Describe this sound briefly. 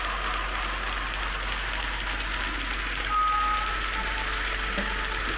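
Märklin H0 model freight train of tank wagons running along the layout's track: a steady clatter of small wheels on the rails.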